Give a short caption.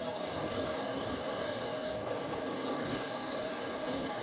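A few light clicks as locking pliers are handled.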